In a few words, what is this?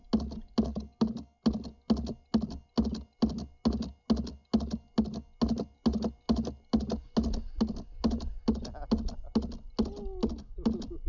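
fish thumper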